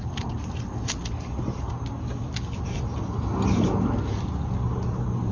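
Steady low outdoor rumble with a few faint clicks in the first half and a brief soft sound about three and a half seconds in.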